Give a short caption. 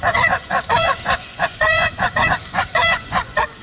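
Canada geese honking.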